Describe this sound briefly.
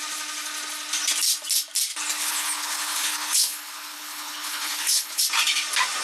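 Small wooden pieces being rubbed and tapped into place by hand on a pine birdhouse.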